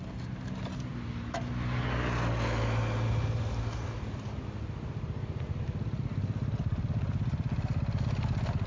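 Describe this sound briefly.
A passing motor vehicle.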